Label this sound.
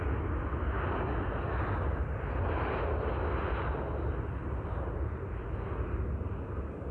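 jet airliner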